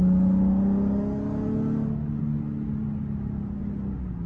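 Nissan 350Z's 3.5-litre V6 running at highway cruise, heard from inside the cabin as a steady engine note whose pitch edges up slightly before the note softens a little about two seconds in. The car has a stiff Z1 aftermarket transmission mount fitted, which lets a lot more drivetrain noise into the cabin.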